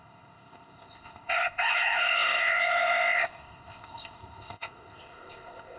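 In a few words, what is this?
rooster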